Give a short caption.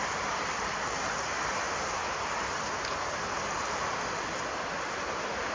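Steady outdoor background noise: an even rushing hiss with no distinct knocks or calls.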